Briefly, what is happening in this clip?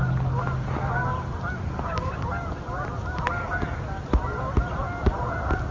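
A large flock of geese flying over, many birds honking at once in a dense, overlapping chorus.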